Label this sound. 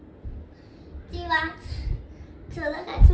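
child voice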